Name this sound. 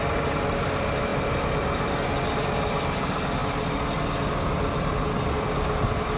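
tractor engine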